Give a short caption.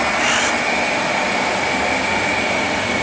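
Corail passenger coaches rolling past on the rails.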